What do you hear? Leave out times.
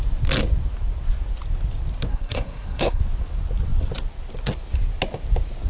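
Scattered sharp clicks and cracks of a spiny lobster's shell and spines as it is gripped and worked by hand on a wooden cutting board, over a low steady rumble.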